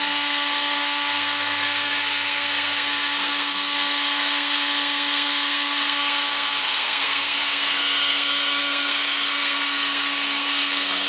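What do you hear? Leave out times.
DeWalt cordless drill running at a steady speed, spinning a 3000-grit sanding disc across a wet plastic headlight lens: a steady motor whine over the hiss of the wet sanding.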